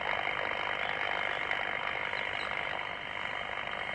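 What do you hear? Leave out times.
Steady outdoor street ambience.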